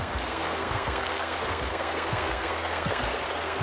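Water of a small stream rushing steadily, an even, continuous rush.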